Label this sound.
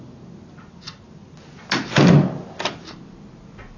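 water tap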